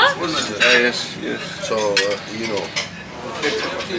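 Forks and knives clinking and scraping on dinner plates at a shared table, with voices talking over it.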